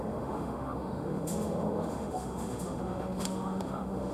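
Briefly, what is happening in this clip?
Indistinct, distant voices of players calling to each other across an open sports field, over a steady low hum.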